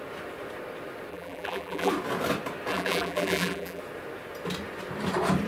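Rustling and scraping as a kit is handled and fitted into an open aluminium case, in two stretches about two and five seconds in. A sharp knock comes just before the end as it is pressed into place.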